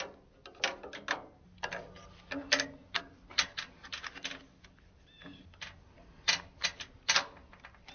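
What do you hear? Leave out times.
Scattered clicks and knocks of metal parts and tools being handled at a sawmill's steel frame.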